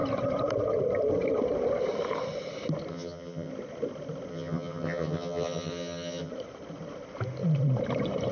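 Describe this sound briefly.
Scuba diver breathing underwater through a regulator.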